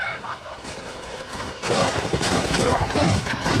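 A sled sliding fast over snow: a rough scraping hiss that starts about halfway through and grows louder as the sled passes close, with a few bumps in it.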